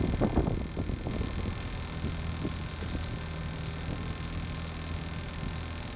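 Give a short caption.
Steady low hum of a motorboat engine.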